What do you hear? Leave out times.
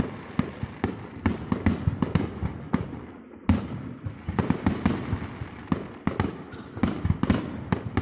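Aerial firework shells bursting one after another in a rapid barrage: many sharp bangs and crackles close together.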